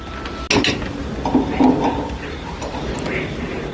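Metal hand tool clinking against the steel drive gear and shaft of a chaff cutter while its drive is being refitted after a snapped belt; two sharp clicks just under a second in, then quieter working noises.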